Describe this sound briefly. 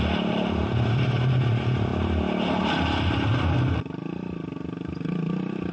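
Small motorcycle engine running and revving as it is ridden, its pitch rising and falling with the throttle.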